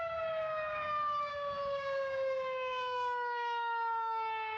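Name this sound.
warning siren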